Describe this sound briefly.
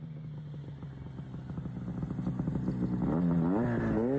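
2005 Ski-Doo Rev 600 HO SDI two-stroke twin running through a GGB Mountain Can aftermarket silencer.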